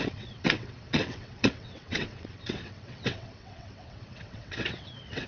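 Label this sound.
hoe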